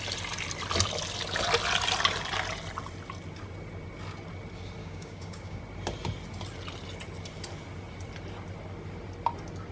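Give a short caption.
Meat broth being poured through two stacked sieves into a pot.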